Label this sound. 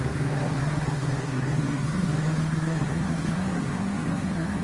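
airboat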